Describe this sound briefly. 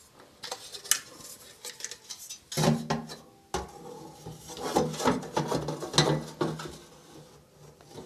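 Metal clinks, knocks and scraping as a replacement NuTone bathroom exhaust fan power unit is worked up into its sheet-metal housing in the ceiling. The knocks come irregularly, some louder than others.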